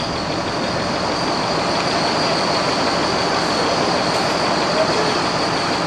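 Steady road and engine noise of a moving vehicle, with a steady high-pitched whine running over it.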